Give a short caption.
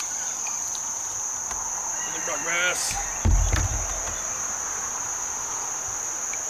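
Insects buzzing steadily at a high pitch, with scattered low knocks and thumps from a plastic kayak being moved about in and handled.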